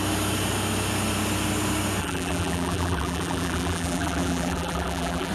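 Mobile crane's diesel engine running steadily as it holds a suspended silo, a constant low hum with no breaks.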